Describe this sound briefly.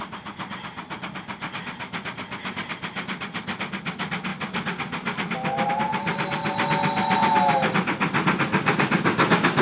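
BR Standard Class 5 two-cylinder 4-6-0 steam locomotive approaching under steam, its exhaust beats coming in a rapid, even rhythm and growing steadily louder.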